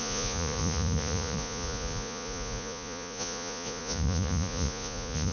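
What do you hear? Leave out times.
A mass of honey bees buzzing around an opened hive as a comb frame is lifted out, a steady hum. Irregular low rumbles come and go beneath it, and a steady high hiss runs above.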